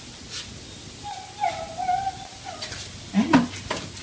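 A faint animal call: one high, fairly steady call lasting about a second and a half, then a short call that bends up and down near the end, with a few soft clicks in between.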